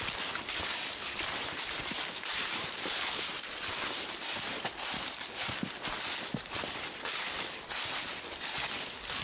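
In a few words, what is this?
footsteps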